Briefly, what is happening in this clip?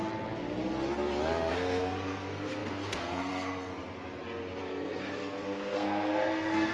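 MotoGP racing motorcycles lapping the circuit, more than one at a time, their engines revving hard with the pitch rising and falling as they accelerate, shift gear and brake for corners.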